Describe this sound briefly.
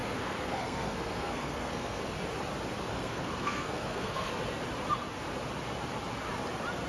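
Steady rush of water gushing out of a tube water slide's outlet into a churning splash pool. Faint voices and shouts come in over the later part.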